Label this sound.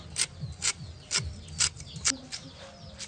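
knife cutting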